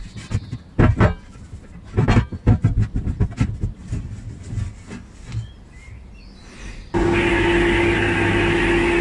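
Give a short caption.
Scattered knocks and clicks as the sheet-metal case is handled.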